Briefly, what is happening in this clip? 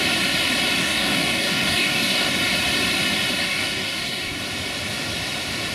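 Vadu Crișului waterfall.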